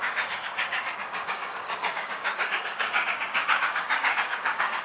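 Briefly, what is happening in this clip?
GWR Castle class four-cylinder 4-6-0 steam locomotive 5029 Nunney Castle working hard up a climb, hauling its train.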